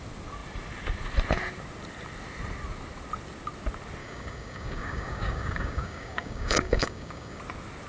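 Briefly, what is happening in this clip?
Sea water lapping and splashing against a waterproof camera held at the surface in choppy waves.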